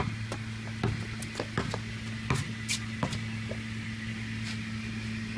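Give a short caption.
Basketball bouncing on a concrete driveway.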